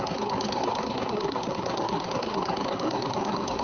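Pfaff Quilt Expression 4.2 computerized sewing machine running steadily at speed, stitching a test seam after a thread-tension repair, with a fast, even needle rhythm.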